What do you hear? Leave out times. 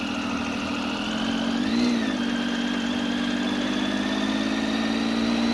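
Motorcycle engine heard from the rider's seat while riding slowly in town traffic.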